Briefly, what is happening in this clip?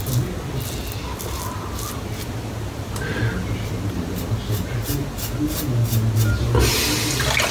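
Double-edge safety razor with a Polsilver blade scraping through lathered stubble in short, faint strokes.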